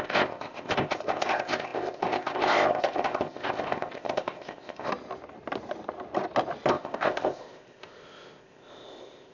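Thin moulded plastic packaging tray crackling and clicking as a shotgun microphone and its cable are pulled out of it, with rustling and a few sharper knocks. It goes quieter for the last two seconds or so.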